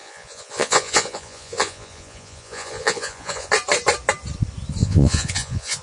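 Stainless steel plates clinking and knocking against each other and the pot rim as they are handled to flip a steamed egg, in irregular clusters of sharp metallic clicks, the loudest about halfway through and near five seconds in.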